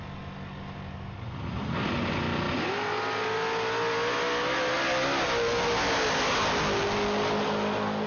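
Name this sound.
race car engine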